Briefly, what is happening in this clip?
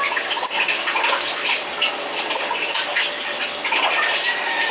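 Water in a red-eared slider's tank trickling and splashing.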